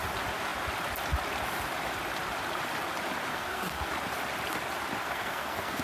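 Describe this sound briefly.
Shallow creek water running over rocks: a steady rush, with a few faint low thumps.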